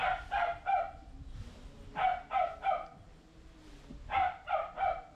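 A dog barking in runs of three quick barks, a run about every two seconds.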